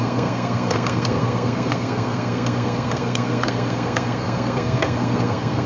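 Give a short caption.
Steady mechanical hum, with a few faint, scattered clicks of hand tools working fasteners in a car's wheel well.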